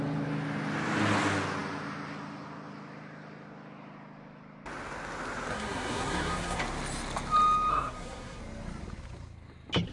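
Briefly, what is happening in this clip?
A motor vehicle's engine passing, its hum dropping slightly in pitch while the noise swells and fades.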